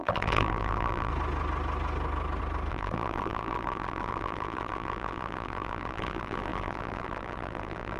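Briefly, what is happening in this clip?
Small electric motor and gearbox of a miniature toy tractor running steadily as it drives along, a constant whine over an even low rhythmic hum.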